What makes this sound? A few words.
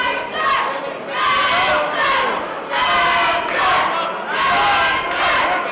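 crowd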